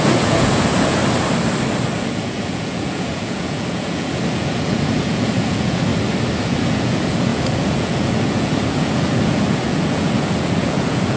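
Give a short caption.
Pacific Ocean surf breaking on a beach.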